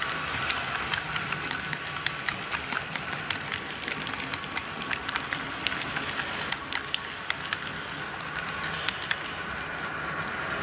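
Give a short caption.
Model railway freight cars rolling past on the track, their small metal wheels clicking many times over rail joints above a steady running hum.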